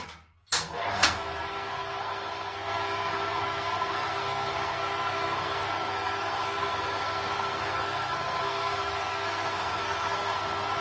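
A small metal lathe switched on with a click about a second in, then running steadily with a constant gear whine. A hacksaw blade is held against the spinning workpiece to cut it off, adding a steady scraping hiss that grows a little louder a few seconds in.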